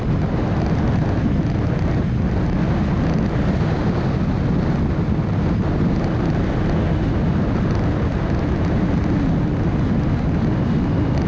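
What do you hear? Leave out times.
Steady rush of wind and road noise on a motorcycle-mounted microphone while riding at speed, with the motorcycle's engine running under it.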